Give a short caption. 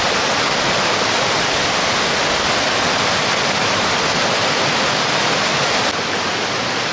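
A mountain stream rushing and splashing over rocks in a steady, even wash of water noise.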